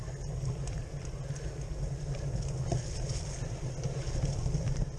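Wind rush and low rumble of a cyclocross bike ridden fast over bumpy grass, heard from a camera clamped to the handlebars, with a few sharp rattles from the bumps.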